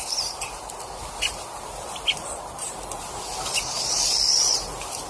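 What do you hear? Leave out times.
Small songbirds chirping at a seed feeder: a few short high chirps.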